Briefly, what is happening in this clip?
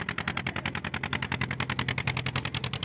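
Boat engine running steadily under way, a fast, even pulsing of engine strokes with a steady low drone.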